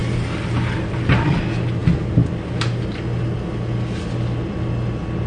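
Diced potatoes tossed into a pot of boiling water: a few scattered soft plops and knocks over a steady low hum.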